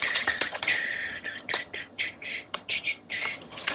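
Craft handling noise: an irregular run of short crackly rasps and clicks, about three a second, from small pieces of tape and a plastic-backed décor transfer sheet being handled.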